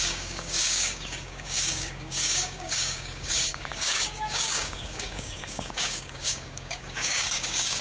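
Broom sweeping: a regular run of short, brushy swishes, about one and a half a second.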